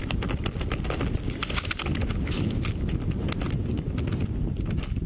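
Snowmobile riding down through snow, heard from a camera on the rider: a steady, loud low rumble of machine and wind buffeting, crossed by many irregular clicks and knocks.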